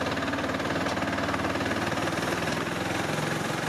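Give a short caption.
Ride-on miniature railway locomotive running along the track, its small engine running steadily with a rapid rattle.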